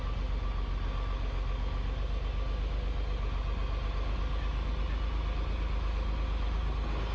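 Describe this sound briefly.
Chenglong concrete mixer truck's diesel engine running steadily as the truck drives slowly, a loud low rumble.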